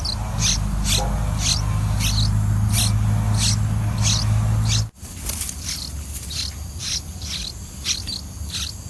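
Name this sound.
bird chicks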